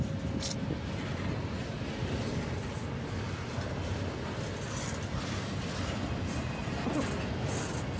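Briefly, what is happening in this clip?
Freight train rolling past at track side: a steady rumble and rattle of wheels on rail.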